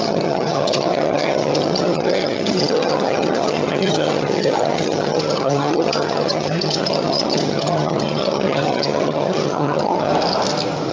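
Indistinct murmur of several people talking around the poker table, with scattered small clicks.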